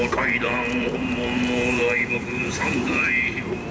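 A man's voice chanting a prayer text in a drawn-out intoning style, holding each note steady for a second or two between short pitch slides.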